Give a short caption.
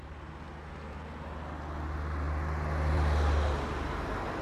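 Cars passing on a road.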